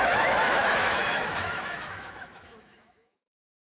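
Audience laughing after a comedian's punchline, fading away to silence about three seconds in.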